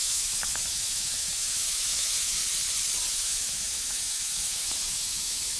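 Shrimp and garlic sizzling steadily on a hot iron griddle plate (teppanyaki).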